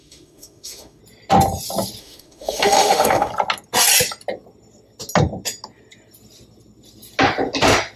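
Knife and plastic cutting board knocking and scraping against a skillet as chopped onions are scraped off the board into the pan, in several separate clattering bursts about 1, 3, 5 and 7 seconds in.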